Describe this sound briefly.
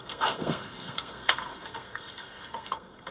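A few light, scattered clicks and knocks of objects being handled and set down, over faint room noise.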